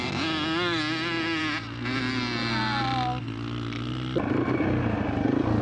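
Dirt bike engines revving, their pitch wavering up and down, as the bikes climb a steep dirt hill. About two-thirds of the way through, a louder rushing noise takes over.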